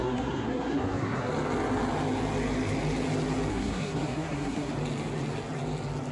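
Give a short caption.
A pack of asphalt modified race cars' V8 engines running at racing speed around the oval.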